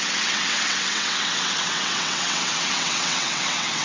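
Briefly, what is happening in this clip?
Competition pulling tractor's engine at full throttle during a pull.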